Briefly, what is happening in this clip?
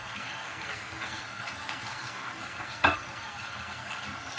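Kitchen tap water running steadily into a plastic basin in the sink, with scattered sharp clicks and knocks as bok choy is handled and trimmed with a knife.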